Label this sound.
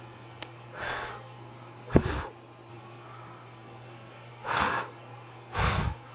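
air puffs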